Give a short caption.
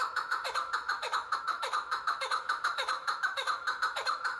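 Chukar partridge giving its rallying call.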